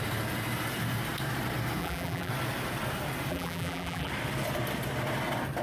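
American Flyer Royal Blue toy electric train running steadily on the layout track: a constant low electric-motor hum with wheel-on-rail noise and no chuff or smoke sound. One light click about a second in.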